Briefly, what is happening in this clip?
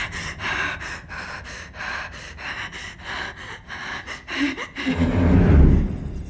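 A person gasping in rapid, panicked breaths.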